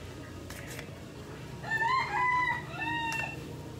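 A single drawn-out animal call, starting about two seconds in and lasting about a second and a half, rising at first and then held, in two parts with a short break.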